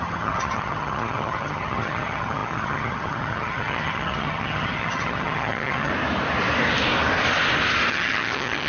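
Steady low outdoor rumble, then a car approaching on the road, its tyre and road noise swelling steadily louder over the last couple of seconds.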